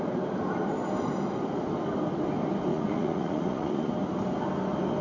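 Greater Anglia electric multiple unit rolling slowly along a platform, a steady rumble of wheels and running gear under the station's trainshed roof.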